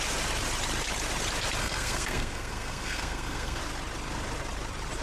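A car door slams shut once about two seconds in, over the steady low rumble of the car's running engine; after the slam the background is a little quieter.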